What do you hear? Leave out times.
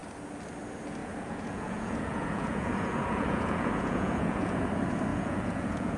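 Jet engines of a Boeing 787-8 landing, its Rolls-Royce Trent 1000 turbofans heard at a distance as a steady rumble.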